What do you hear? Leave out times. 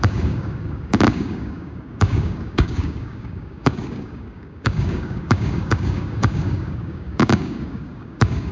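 Fireworks display.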